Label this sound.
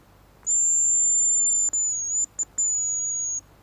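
decoy whistle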